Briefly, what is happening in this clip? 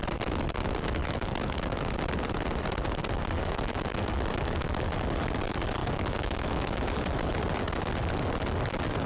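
Kawasaki KRV 180 TCS under way: steady wind rumble buffeting the microphone, with the motorcycle's engine running underneath at an even pace.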